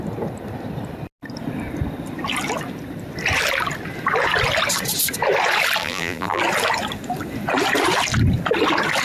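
Water splashing and trickling in irregular bursts, starting about one and a half seconds in.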